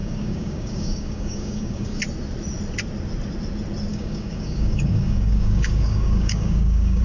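Low rumble of a motor vehicle, swelling about five seconds in and staying loud, with a few short sharp clicks over it.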